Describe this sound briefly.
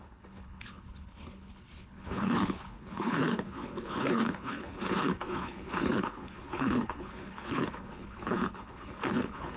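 Close-up chewing of lumps of cornstarch.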